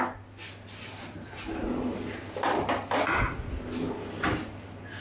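Kitchen handling sounds: a sharp click at the start, then a cutlery drawer pulled open with a few knocks and rattles about two and a half seconds in.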